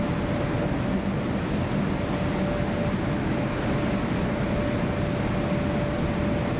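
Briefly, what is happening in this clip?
Snack pellet extrusion line running: steady industrial machine noise from the extruder's motors and drives.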